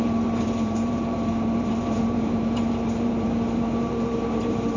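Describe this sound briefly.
A car driving at a steady cruising speed: a continuous drone of engine and tyre-on-road noise with a steady low hum.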